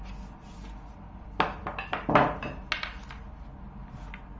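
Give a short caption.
Long thin wooden rolling pin (oklava) rolling out a sheet of dough on a countertop.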